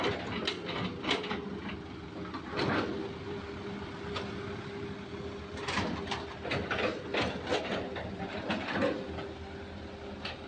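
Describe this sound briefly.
Hitachi hydraulic excavator and dump truck diesel engines running, with a steady whine, as soil is loaded.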